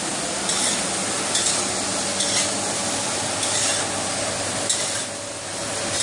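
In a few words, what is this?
stir-fry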